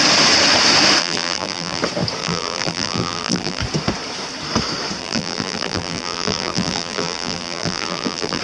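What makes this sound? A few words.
stream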